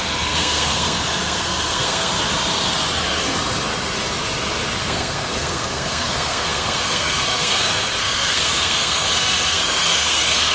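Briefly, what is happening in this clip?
Oxy-fuel cutting torch hissing steadily as it burns into a steel crane rail.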